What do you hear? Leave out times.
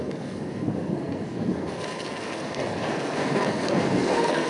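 Wind rushing over the microphone on an open beach.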